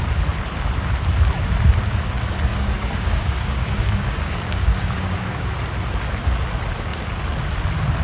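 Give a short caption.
Pond fountain spray falling back onto the water in a steady splashing hiss, with an uneven low rumble underneath.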